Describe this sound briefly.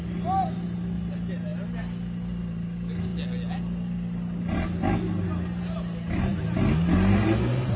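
Off-road 4x4's engine revving hard in repeated surges as it climbs a steep mud bank.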